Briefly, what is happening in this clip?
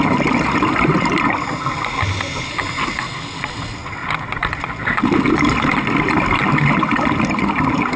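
Scuba diver breathing through a regulator underwater.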